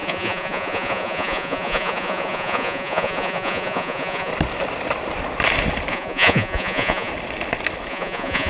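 Kava plant being pulled up by hand: a handful of sharp snaps and cracks of stems and roots breaking, clustered in the middle, with rustling foliage over a steady background hiss.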